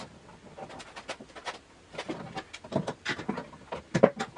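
F-style bar clamps being handled and tightened on a wooden frame: a string of light, irregular clicks and knocks from the metal jaws and handles. The loudest knocks come near the end.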